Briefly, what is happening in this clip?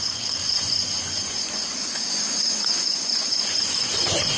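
A chorus of forest insects, crickets or cicadas, singing steadily in several high-pitched tones, one of them a fast pulsing trill. There are a few faint ticks as well.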